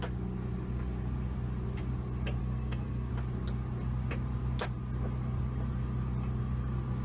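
An engine idling steadily with a low, even hum, and a few sharp clicks, the loudest about four and a half seconds in, as the winch hook and strap are worked at the boat's bow.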